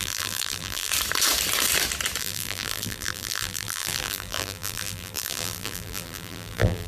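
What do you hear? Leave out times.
Plastic foil wrappers of 2019 Topps Allen & Ginter baseball card packs crinkling and tearing in repeated spells as pack after pack is ripped open and the cards handled. Three sharp knocks stand out, spread through the stretch.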